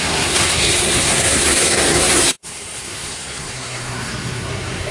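Tyres hissing through standing water on a wet road, with the low hum of a van's engine, growing louder as the van approaches. After a sudden cut about two and a half seconds in, a quieter steady hiss of wet road and rain with a lower engine hum.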